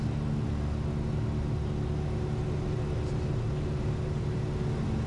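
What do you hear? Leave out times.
Cabin noise of a Tecnam P2006T in flight: its twin Rotax 912 four-cylinder engines and propellers droning steadily, with one higher tone in the drone fading in and out.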